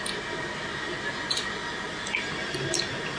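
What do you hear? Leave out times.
A metal spoon clicking against the inside of a roasted beef bone as marrow is scooped out, with small wet sounds: a few scattered clicks.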